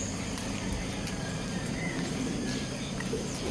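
Outdoor ambience of insects chirping, a high pulsing trill that stops just after the start, then fainter chirps and occasional faint bird calls.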